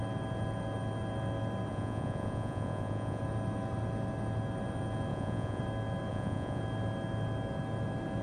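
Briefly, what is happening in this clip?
Helicopter cabin noise in flight: a loud, steady drone of engine and rotor, with several constant high whining tones over it.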